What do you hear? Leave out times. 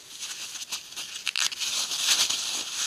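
Dry, unsoaked floral foam crushed and crumbled between rubber-gloved fingers: crisp, irregular crunching and crackling in bursts with short pauses between.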